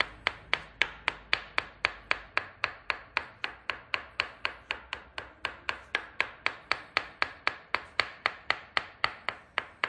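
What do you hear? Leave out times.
Tok sen massage.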